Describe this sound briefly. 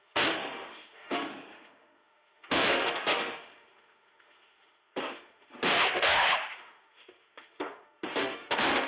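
Furniture, a wardrobe, being smashed apart.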